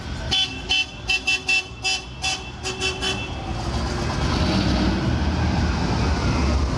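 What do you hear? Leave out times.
Car horns honking in celebration.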